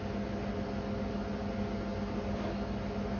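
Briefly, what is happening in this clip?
Steady machine hum like a ventilation fan.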